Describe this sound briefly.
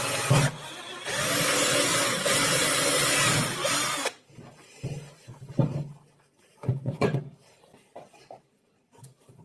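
Cordless drill with a step drill bit boring through sheet metal backed by plywood, running in long stretches with a few brief pauses, the bit grinding and scraping as it cuts.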